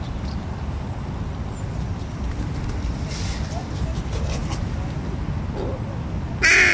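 A hooded crow gives one short caw near the end.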